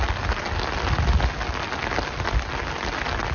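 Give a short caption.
Heavy rain falling steadily.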